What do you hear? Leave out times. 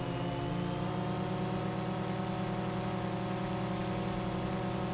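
DJI Phantom 2 quadcopter's motors and propellers, heard from the camera mounted on the drone: a loud, steady buzzing whine of several tones whose pitch dips and rises as the motors change speed.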